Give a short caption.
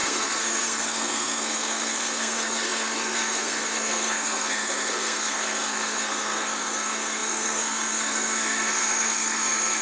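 Arno electric blender running steadily, blending bananas with milk and water into a smoothie.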